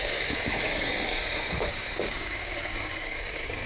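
Aerosol can of Président whipped cream spraying a steady hiss as the cream is piped onto a trifle.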